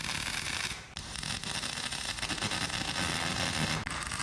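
Wire-feed welder tack-welding steel tubing: the steady crackling hiss of the arc, which breaks off briefly about half a second in between tacks.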